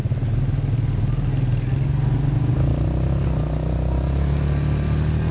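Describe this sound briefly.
Quad bike (ATV) engine running steadily under way, its pitch rising and falling with the throttle.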